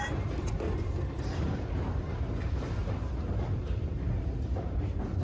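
Glassware clinking once, sharply, about a third of half a second in as it is handled among dishes in a cardboard box, with a short ringing tail. A few faint knocks of dishes follow over a steady low background hum.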